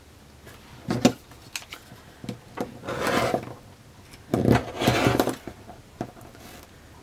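An acrylic quilting ruler and fabric being slid and shifted on a cutting mat: a couple of light clicks, then two longer scrapes.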